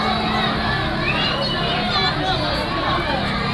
南寮村, Lüdao Township - walking in the Street
walking in the Street, Halloween festival parade